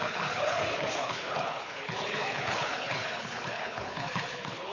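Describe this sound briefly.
Several people talking and calling out at once in a large sports hall, with frequent thuds and knocks on the hard court floor.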